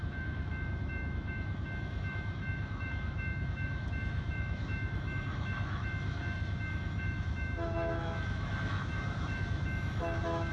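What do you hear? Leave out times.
Freight train approaching, a steady low rumble that grows louder.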